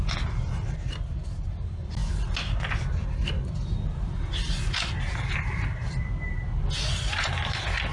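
Pages of a paperback book turned by hand: crisp paper rustles and snaps every second or two, then a quick run of pages riffled near the end, over a steady low hum.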